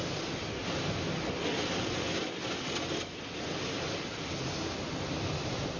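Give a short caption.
Depot train-washing machine sending water rushing against the side of a Tobu 200 series Ryomo express car, heard from inside the cabin as a loud, even wash.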